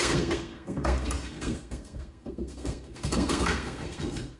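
Utility knife scraping and slicing the packing tape on a cardboard shipping box, with the cardboard rustling and creaking under the hands in short, irregular bursts.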